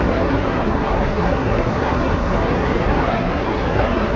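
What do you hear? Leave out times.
Steady, heavy wind noise on the microphone of a skydiver's wrist-mounted camera, from the air rushing past it during the jump.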